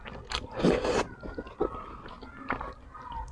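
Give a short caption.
Close-miked eating of wide starch noodles.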